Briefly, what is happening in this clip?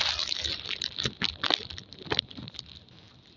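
Close crunching and crackling noises.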